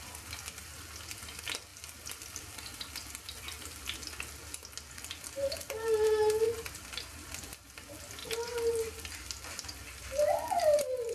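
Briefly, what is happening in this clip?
Kofta patty of minced meat and vegetables frying in olive oil over lowered heat: a steady sizzle full of small crackles and spits.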